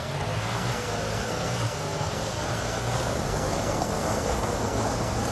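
A buggy's engine running hard as it drives fast over a paddock, a steady hum under a rushing noise, picking up just after the start.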